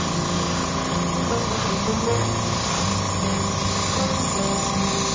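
Central Pneumatic airbrush spraying leather dye: a steady hiss of compressed air through the nozzle as the dye is laid on in long, even strokes.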